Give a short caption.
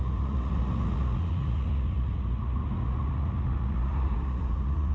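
Wind rumbling over the camera's microphone while riding a bicycle, mixed with road and traffic noise.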